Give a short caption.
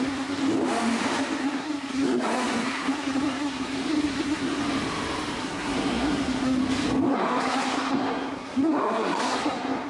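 Lamborghini Huracan LP610-4's naturally aspirated V10 idling and blipped again and again through a Fi Exhaust valved cat-back exhaust. Each rev rises and falls quickly back to idle, with a few pauses at idle between bursts of blips.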